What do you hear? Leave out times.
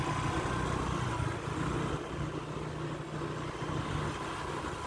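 Small motor scooter's engine running while riding along.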